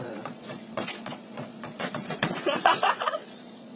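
Home treadmill running with a low steady hum and a rapid clatter of knocks as feet stumble on the moving belt. An excited human voice joins in and is loudest in the second half.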